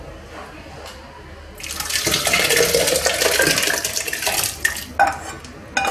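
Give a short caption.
Cooked lentil soup poured and scraped out of a pan into a plastic blender jug.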